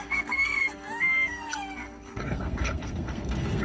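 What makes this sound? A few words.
rooster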